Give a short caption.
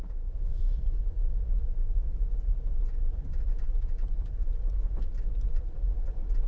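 Vehicle driving along a rough unpaved gravel road: a loud, steady low rumble of tyre and engine noise with a faint steady hum above it.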